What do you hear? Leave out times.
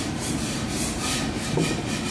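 Steady low background rumble under close-up chewing and mouth sounds.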